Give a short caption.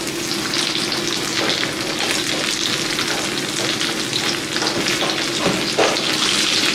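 Potato croquettes shallow-frying in cooking oil in a frying pan: a steady sizzle that grows louder as they are turned over, with a few light clicks from the metal fork turning them.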